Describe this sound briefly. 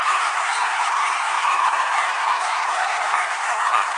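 Football stadium crowd cheering and clapping, steady throughout, with indistinct voices mixed in.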